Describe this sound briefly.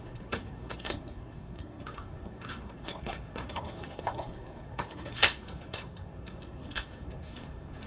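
A plastic paper trimmer and cardstock being handled: scattered light clicks and taps.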